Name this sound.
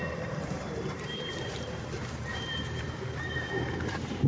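animal calls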